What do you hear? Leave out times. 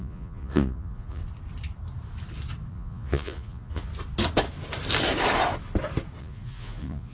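Scattered clicks and knocks of hand work on a car's underside, over a low steady rumble.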